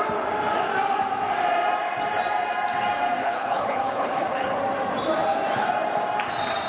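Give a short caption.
Basketball being dribbled on a hardwood gym floor during a game, with indistinct voices of players and spectators throughout.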